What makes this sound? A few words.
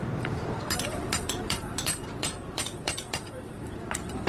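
hammer on anvil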